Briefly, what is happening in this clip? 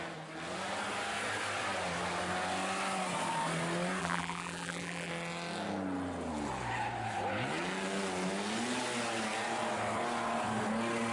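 Historic rally cars coming through a tight corner one after another, each engine revving hard, its pitch climbing and dropping as the driver brakes, shifts down and accelerates away.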